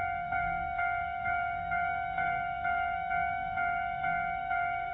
Deyu Rd., Zhongli Dist. - railway level road
In the railway level road, Traffic sound, Train traveling through
Zoom H2n MS+XY
Taoyuan City, Taiwan, 7 February 2017, ~16:00